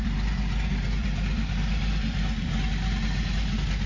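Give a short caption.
Carbureted 5.3 L LS V8 in a Chevrolet S10, fitted with a BTR Stage 2 truck cam, idling steadily with a deep, even exhaust note.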